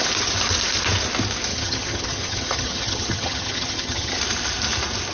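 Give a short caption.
Fish frying in hot oil in a pan, sizzling steadily, beside a pot of dal at a boil.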